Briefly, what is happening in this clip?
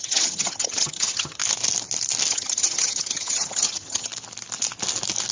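A 2013 Topps Magic football card pack wrapper crinkling and tearing as it is ripped open and the cards are pulled out.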